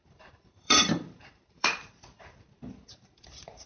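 Kitchenware knocking while chopped tomatoes are added to a wrap: two sharp knocks about a second apart, the first the loudest, then a few lighter taps.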